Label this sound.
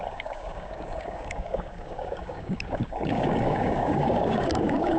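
underwater water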